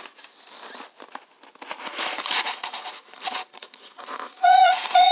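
Clear plastic blister of a carded 1997 Star Wars action figure being pried and torn away from its cardboard backing by hand, with irregular crinkling and tearing. Near the end, a high voice sings two short held notes.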